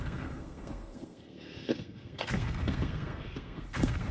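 Loud, deep booms and thuds over a low rumble: one hits just before the start, others about two and a half and four seconds in, with smaller knocks between.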